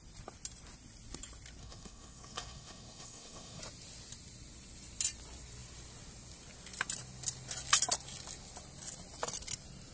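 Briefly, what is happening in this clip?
Cooking work with pots and utensils.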